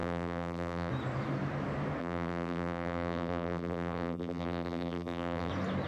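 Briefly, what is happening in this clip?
BMW F8X M3/M4's twin-turbo 3.0-litre straight-six heard through a Fi Exhaust valved cat-back and catless downpipe as the car drives, the engine note rising and falling.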